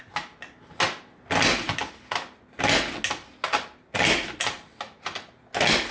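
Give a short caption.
Border Maker punch cartridge (Sunshine Arches) pressed down repeatedly through yellow cardstock in its paper guide.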